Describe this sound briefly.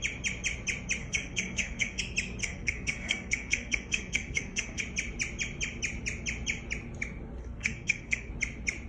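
Guinea pig chirping.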